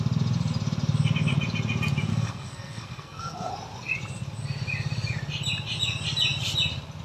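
Birds chirping in short trills of rapid repeated notes, twice, over a faint steady low hum that drops off about two seconds in.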